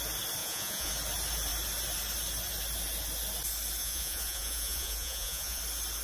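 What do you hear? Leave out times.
AccTek AKH-1500W handheld fiber laser welder welding stainless steel with 1.2 mm filler wire: a steady hiss with several high whining tones over a low hum.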